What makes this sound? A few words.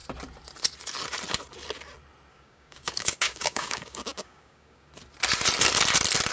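toy packaging and bricks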